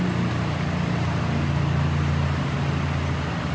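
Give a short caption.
Diesel engines of heavy demolition machinery, an excavator and dump trucks, running steadily and swelling in load for a while.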